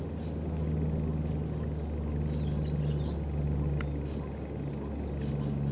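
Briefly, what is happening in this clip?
Mallard ducks quacking over a steady low rumble, with fast high twittering trills from small birds at times.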